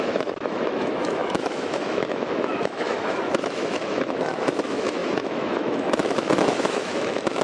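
Aerial fireworks display going off in a continuous, rapid string of bangs and crackles.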